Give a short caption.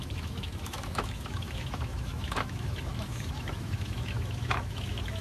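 Stone pestle (ulekan) grinding ketoprak spice and peanut paste against a ceramic plate: steady scraping and fine tapping, with a few sharper clicks of stone on plate, over a steady low hum.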